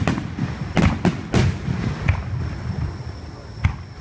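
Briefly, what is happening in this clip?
Aerial firework shells bursting overhead at close range, a rapid run of sharp bangs and crackling.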